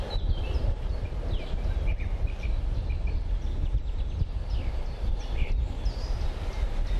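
2M62U twin-section diesel locomotive's two-stroke V12 diesel engines rumbling steadily in the distance as it hauls a freight train, with birds chirping over it.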